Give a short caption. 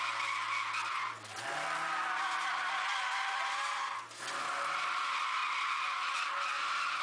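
Nissan 240SX engine running hard and revving up and down, with the tyres squealing as the car slides through corners, heard from inside the cabin. The engine note drops briefly several times, as the revs fall between pulls.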